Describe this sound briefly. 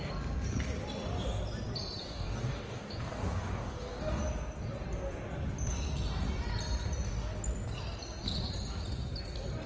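Basketball game play on a hardwood court in a large hall: the ball bouncing amid players' shouts and calls, echoing.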